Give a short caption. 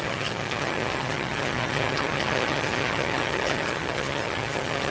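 Water from a lawn sprinkler falling through tree leaves, a steady rain-like hiss.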